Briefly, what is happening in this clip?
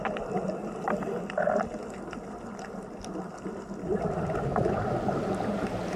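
Gentle water sound: a steady, soft rushing and gurgling with a few faint clicks scattered through it.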